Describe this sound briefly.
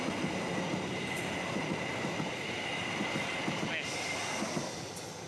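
KAI CC 206 diesel-electric locomotive and its passenger coaches passing close by at speed.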